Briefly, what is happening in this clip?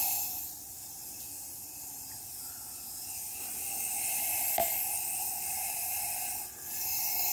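Pepsi Max Cherry fizzing with a soft, steady hiss.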